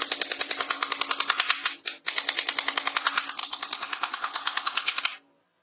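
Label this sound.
hammer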